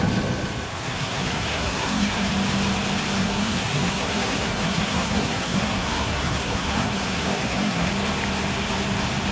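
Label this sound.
boat engine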